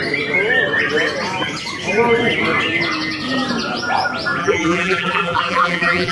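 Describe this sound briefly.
White-rumped shama (murai batu) singing in a contest cage: a fast, varied stream of whistles, chatters and glides.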